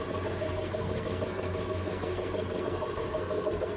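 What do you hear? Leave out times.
Belt-driven electric air compressor running: the electric motor turns the pump on the receiver tank with a loud, steady hum.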